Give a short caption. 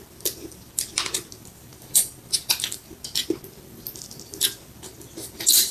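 A person biting and chewing a piece of food held in both hands, close to the microphone: a string of short, irregular clicks.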